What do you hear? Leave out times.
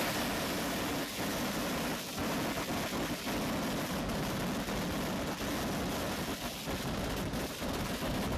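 Kerala temple-festival fireworks (vedikkettu).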